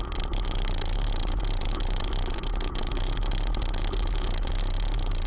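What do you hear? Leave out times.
Steady, loud rumble and rattle from a bicycle-handlebar camera shaken over a loose gravel track, with wind rumbling on the microphone.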